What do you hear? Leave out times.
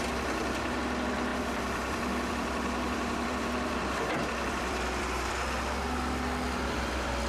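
Diesel engine of a Hyundai Robex 1300W wheeled excavator running steadily as it loads sand, its note rising and falling a few times as the hydraulics take load.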